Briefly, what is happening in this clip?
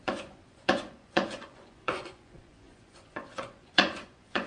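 Chef's knife cutting cherry tomatoes on a plastic cutting board.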